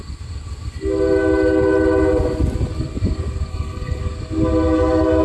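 Approaching train's locomotive sounding a chime horn: a blast of about a second and a half, a pause of about two seconds, then a second blast that is still going at the end. A low rumble from the train runs underneath.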